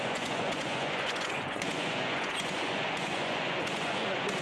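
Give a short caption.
Exchange of automatic gunfire at close range, shots overlapping into a loud continuous clatter.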